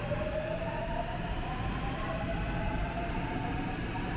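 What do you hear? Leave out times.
Seoul subway Line 8 train heard through the platform screen doors as it pulls away.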